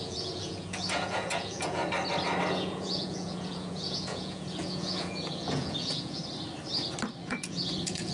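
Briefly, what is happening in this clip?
Birds chirping in the background over a low steady hum.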